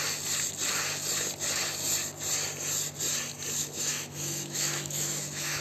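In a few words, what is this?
scrubbing brush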